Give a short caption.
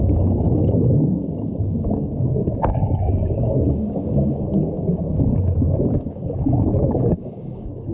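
Scuba divers' regulator breathing and exhaled bubbles heard underwater through a camera housing: a steady muffled low rumble.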